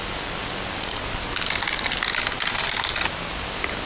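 Typing on a computer keyboard: two quick clicks about a second in, then a rapid run of keystrokes lasting nearly two seconds, and a single faint click near the end.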